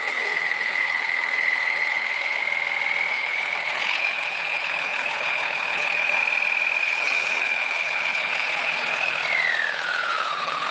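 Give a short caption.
An M35A2 military truck's multifuel diesel engine, with a forklift pushing it to bump-start it because the starter doesn't work.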